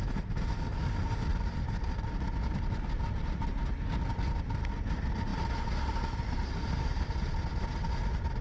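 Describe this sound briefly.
Jet boat running at speed on a river: the loud, steady rumble of the engine and water jet, with a steady whine over it.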